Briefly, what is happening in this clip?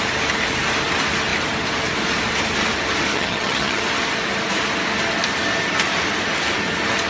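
Automatic horizontal hydraulic waste carton baler running.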